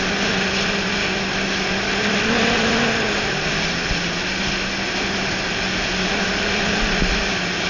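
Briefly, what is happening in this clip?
Jet ski engine running, its pitch stepping up and down several times as the throttle changes, over a steady hiss of wind and water.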